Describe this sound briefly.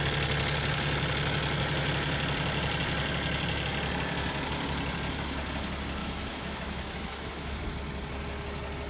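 Cummins ISX inline-six diesel engine in a Peterbilt 579 tractor idling steadily, just after a clean start.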